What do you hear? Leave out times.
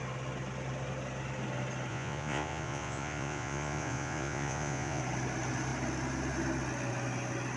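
Isuzu Elf NMR 71 dump truck's diesel engine running steadily with an even hum.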